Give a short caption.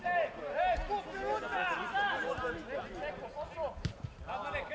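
Men shouting in Serbian across a football pitch, several voices calling out in overlapping bursts.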